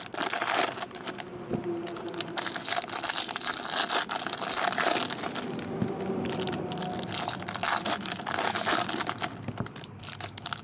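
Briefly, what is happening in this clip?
Foil Topps Chrome jumbo trading-card packs being torn open and crumpled by hand, a run of loud crinkling, crackling bursts one after another.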